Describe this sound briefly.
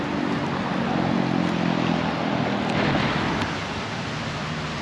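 Road traffic on a busy city street: cars and motorcycles passing in a steady wash of noise.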